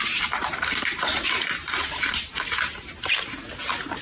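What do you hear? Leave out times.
Foil sauce pouch crinkling and crackling while hands squeeze it out over a pot, with a steady patter of small irregular clicks and a few louder bursts of crinkling.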